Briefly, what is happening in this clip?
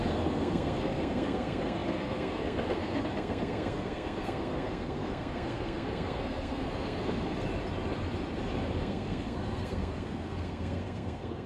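Doublestack container well cars of a freight train rolling past, a steady rumble and clatter of steel wheels on rail.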